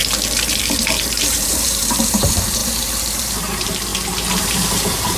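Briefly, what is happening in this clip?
Kitchen faucet running a steady stream into a stainless steel sink as tomatoes are rinsed under it.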